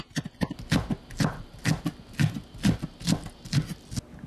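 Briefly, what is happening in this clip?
Chef's knife slicing a green onion on the diagonal on a wooden cutting board: a run of crisp knife taps on the board.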